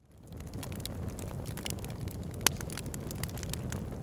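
Fire crackling: a low rumble with scattered sharp pops and snaps. It fades in over the first half-second, and one pop about two and a half seconds in is louder than the rest.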